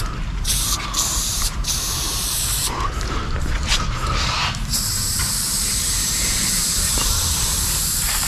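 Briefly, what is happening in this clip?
Aerosol spray paint can hissing in long bursts, broken by many short pauses as the nozzle is released and pressed again.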